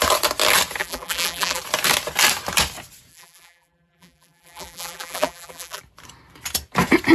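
Crinkling and rustling of a clear plastic packet holding a small metal cutting die, along with the paper card of the calendar door, as they are handled in quick crackly bursts. The handling stops for about a second and a half midway, then resumes.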